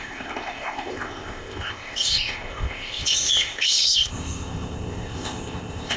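Short, high-pitched chirping calls from a small animal, several in quick succession. The loudest come about two and a half to three and a half seconds in. Later a faint steady high tone runs under a few softer chirps.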